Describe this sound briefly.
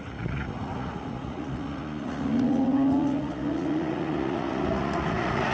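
Porsche 997 GT3 flat-six engines at racing speed, the engine note rising and falling as the cars accelerate, shift and brake through the corners.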